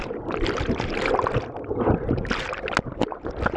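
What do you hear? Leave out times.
Wind rushing over the microphone with a faint warbling tone during the descent under a collapsed paraglider.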